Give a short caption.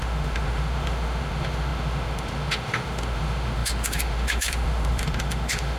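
Small metal hardware (bolts, washers and nuts) clicking and clinking against a quilting-frame sidearm bracket as it is fitted by hand: about a dozen sharp, irregular clicks, a few in quick pairs, over a low steady hum.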